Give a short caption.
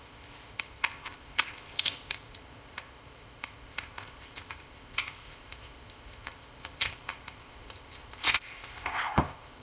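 Handling of a SteelSeries Arctis 5 gaming headset and its moulded plastic packaging tray: scattered plastic clicks, taps and scrapes.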